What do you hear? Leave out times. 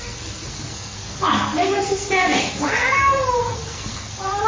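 Baby macaque giving high-pitched, meow-like cooing cries.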